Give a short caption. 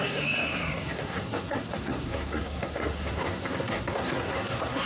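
Long-handled hand shears cutting through a thin steel sheet.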